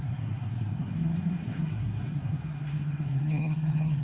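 A steady low hum, and near the end a quick run of four short high-pitched beeps from the Dahua NVR's buzzer, typical of its alarm for no hard drive installed.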